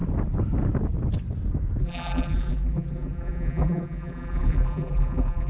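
Wind buffeting the microphone as a steady, ragged low rumble, with a brief hiss about two seconds in.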